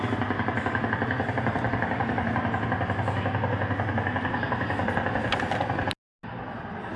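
Helicopter rotor sound played as part of a museum exhibit: a steady low pulsing rumble that cuts off abruptly about six seconds in, followed by a quieter room hum.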